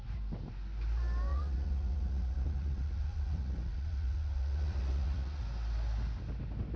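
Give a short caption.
Wind buffeting the microphone and the rumble of an open-sided tour truck driving along a paved road, with a deep steady drone and fluttering noise throughout.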